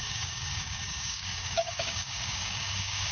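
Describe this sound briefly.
Onions and tomatoes frying in a pan, a steady sizzle over a low rumble.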